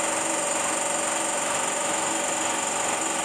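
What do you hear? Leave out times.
Steady, unchanging drone of a running motor, with a high whine over it.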